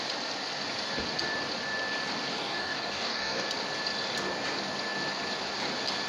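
Commercial dry-cleaning machine running: a steady hiss with a thin, steady high whine and a few light ticks.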